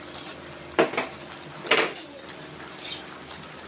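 A wooden spatula stirs papaya and malunggay simmering in coconut milk in a pan, scraping and knocking against the pan twice, loudly, about one and two seconds in. Under the stirring is a steady sizzle from the cooking.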